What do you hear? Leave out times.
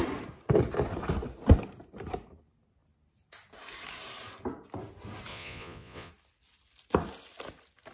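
Packaging being handled while a cardboard box is unboxed: tape is cut and torn from the box, and plastic wrapping and bubble wrap crinkle and rustle as the items are unwrapped. The sound is irregular, with a few brief silent breaks.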